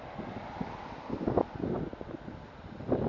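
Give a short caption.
Wind buffeting the camera microphone in irregular gusts over street traffic noise.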